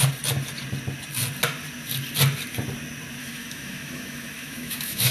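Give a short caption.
Chef's knife chopping leafy greens (ugu leaves) on a wooden cutting board.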